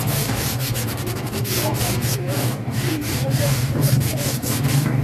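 Sandpaper rubbed by hand over a carved wooden tabletop in quick back-and-forth strokes, several a second.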